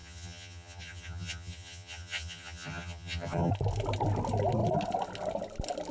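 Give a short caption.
Underwater ambience heard through a submerged camera: a steady faint crackle of many small clicks.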